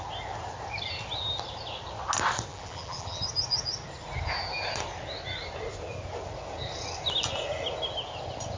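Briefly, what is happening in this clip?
Several small songbirds singing and calling.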